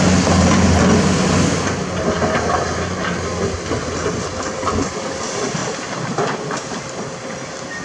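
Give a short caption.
Diesel hydraulic excavators running under load, with rock and stones clattering as the buckets dig.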